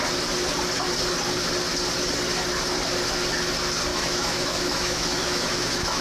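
Reef aquarium's water circulation running: a steady splashing, trickling water noise over a steady low hum.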